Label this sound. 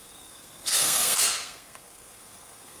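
compressed air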